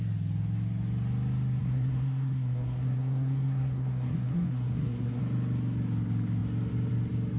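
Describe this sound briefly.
Off-road competition truck's engine running loud at high revs, the revs dipping and picking back up a few times.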